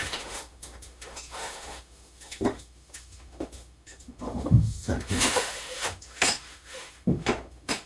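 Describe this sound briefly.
Irregular knocks, clicks and clatters with bursts of scraping as hands work at a window frame, fitting a camera mount into place.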